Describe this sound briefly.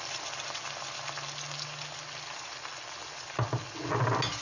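Chopped onions and freshly added tomatoes sizzling in hot oil in a stainless-steel pot, stirred with a steel ladle.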